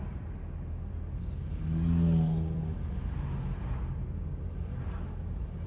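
Road and engine noise inside a moving car's cabin: a steady low rumble, with a louder, deeper hum swelling for about a second about two seconds in.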